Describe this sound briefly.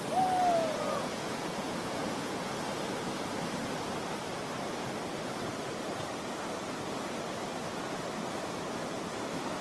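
Whitewater rapid rushing steadily.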